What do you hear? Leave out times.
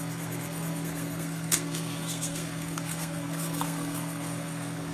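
Coloured pencil shading on textured paper: a fine, rapid scratching of short back-and-forth strokes over a steady low hum.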